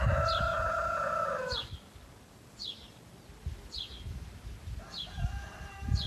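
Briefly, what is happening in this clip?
A rooster crowing.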